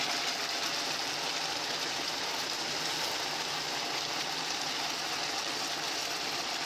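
Chicken wings frying in a pan, sizzling with a steady hiss, and a single light click of a utensil right at the start.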